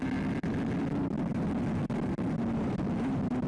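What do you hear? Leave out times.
Aprilia sport motorcycle engine running while riding along, with heavy wind rush on the microphone; the engine note slowly drops in pitch as the bike eases off.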